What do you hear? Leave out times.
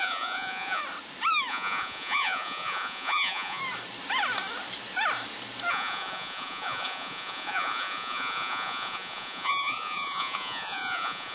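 Day-old Chihuahua puppies squeaking and whimpering: many short, high-pitched cries that rise and fall, scattered throughout over a steady hiss.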